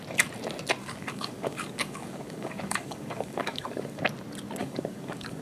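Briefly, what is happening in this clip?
Close-up eating sounds of a mouthful of fried rice being chewed: wet smacks and many small sharp clicks, with now and then a metal spoon touching the glass plate.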